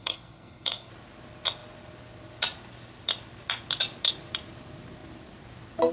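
Light, sharp clicks of a phone's keypad being tapped: about ten at an uneven pace, bunched close together around three and a half seconds in, then one short, lower sound near the end.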